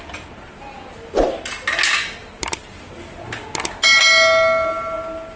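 A drill and plastic drilling jig being handled and set down: a thump, a scrape and a few sharp knocks, then a metal piece struck and ringing like a bell, fading over about a second and a half.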